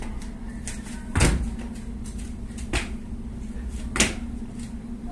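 Feet landing on a wooden floor while hopping through a hopscotch course: three sharp impacts about a second and a half apart, the last the loudest, over a steady low hum.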